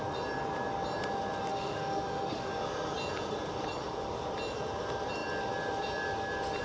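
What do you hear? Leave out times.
G scale model freight train rolling steadily past on outdoor garden-railway track, pulled by two Bachmann Dash 9 locomotives. Its wheels make a continuous rumble, with a steady high whine and scattered light clicks over the top.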